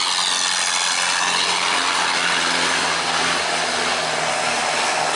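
Car engine on a Vietnamese longtail speedboat (vỏ lãi) running hard at high revs as the boat races past, its high note sliding down a little about a second in, with the rush of water thrown up by the hull and propeller.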